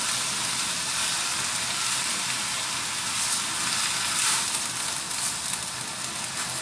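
Vegetables, meatballs, sausage and shrimp sizzling steadily as they are stir-fried in a nonstick wok, stirred and tossed with a spatula. A brief louder clatter of the spatula comes just before four and a half seconds in.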